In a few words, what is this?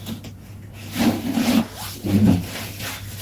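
rustling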